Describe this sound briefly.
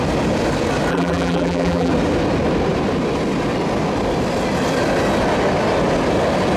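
A train rolling past at close range, the wheels of its cars clicking over the rail joints in a steady clickety-clack.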